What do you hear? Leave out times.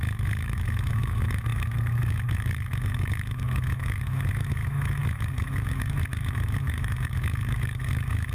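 Yamaha FJR1300's inline-four engine running steadily while under way, heard through a camera on the front fairing. A constant rapid clicking comes from the camera mount, which is not secure enough on the fairing.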